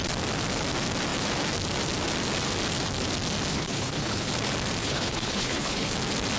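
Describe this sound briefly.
Loud, steady wind roar on the microphone over a Yamaha R3's 321 cc parallel-twin engine cruising in sixth gear at highway speed.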